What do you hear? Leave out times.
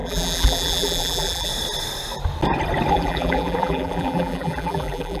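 A scuba diver breathing through a regulator underwater.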